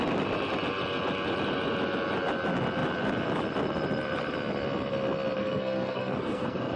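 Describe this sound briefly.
Pit bike engine running while being ridden.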